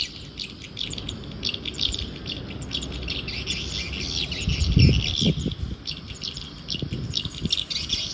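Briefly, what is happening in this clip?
Continuous high-pitched chirping of birds and insects, with a few short low muffled bumps.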